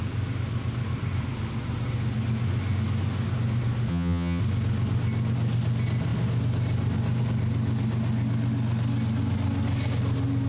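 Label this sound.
freight train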